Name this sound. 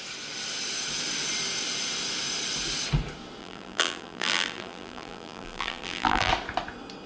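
electric kettle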